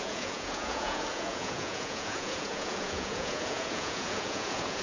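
Water splashing and churning steadily as water polo players swim and tussle in the pool.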